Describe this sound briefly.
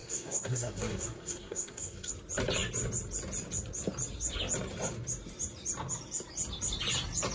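Finches in a bird room giving a fast, even, high-pitched ticking chatter.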